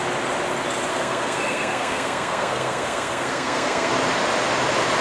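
Steady hum and hiss of a railway station concourse, with a short faint high tone about one and a half seconds in.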